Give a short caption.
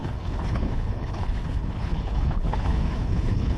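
Wind rushing over the microphone and tyres rolling on loose dirt and gravel as a Trek hardtail mountain bike descends, growing louder as it gathers speed, with a few small ticks from stones and the bike.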